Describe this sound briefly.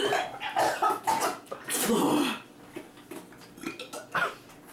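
A person gagging and retching in several harsh, irregular heaves.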